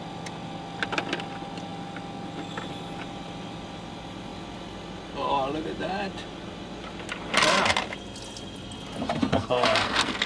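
Devanti portable countertop ice maker running with a steady electric hum as it releases a batch of freshly frozen cubes off its chilling prongs into the basket, with a brief clatter about seven and a half seconds in.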